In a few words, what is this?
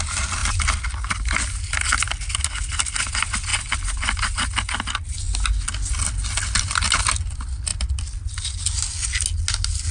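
screwdriver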